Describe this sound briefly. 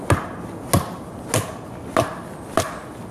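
Schrade Makhaira brush sword chopping into a thin standing sapling.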